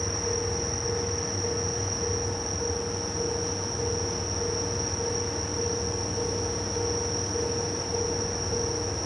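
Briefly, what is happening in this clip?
Night insects, crickets, singing in one continuous high-pitched trill over a steady low hum.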